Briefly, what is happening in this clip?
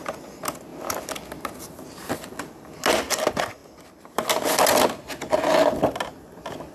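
Hands handling a cardboard toy box with a plastic window.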